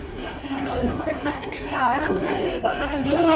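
Overlapping chatter of a group of people talking at once, growing louder about halfway through.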